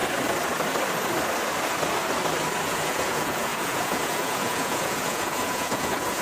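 Steady, even hiss of noise with no distinct events.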